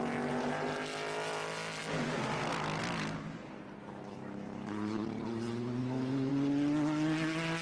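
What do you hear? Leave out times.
Race car engines at full throttle, passing one after another; their pitch climbs and drops back in steps as they upshift, over and over.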